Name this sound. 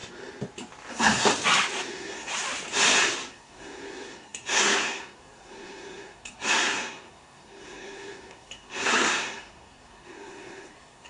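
breathing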